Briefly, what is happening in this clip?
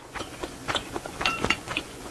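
Close-miked chewing of spicy seafood noodle soup (samseon jjamppong): many small wet mouth clicks and crackles in quick, irregular succession.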